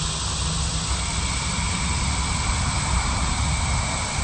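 Steady outdoor background: a continuous low rumble under a steady, high insect drone.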